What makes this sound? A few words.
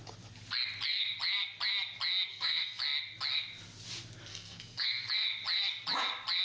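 dog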